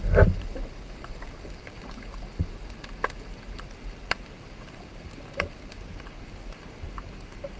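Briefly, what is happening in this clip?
Underwater sound picked up by a handheld camera.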